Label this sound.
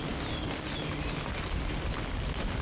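bird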